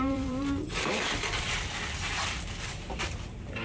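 A held sung "ta-da" note that ends under a second in, then rustling of tissue paper and light handling of a cardboard gift box, loudest about a second in.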